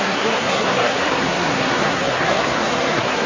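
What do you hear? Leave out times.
Fast-flowing stream, running swift after rain, rushing and splashing over granite boulders in whitewater: a loud, steady rush of water.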